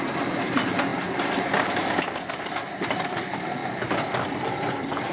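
A 7¼-inch gauge miniature train rolling along the track, with irregular sharp clicks and knocks from the wheels on the rails.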